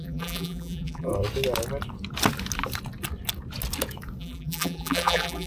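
Gloved hands working fish out of a nylon gill net: scattered small clicks, crackles and rustles of net mesh and fish being handled, with one sharp knock about two and a half seconds in. A faint low steady hum runs underneath.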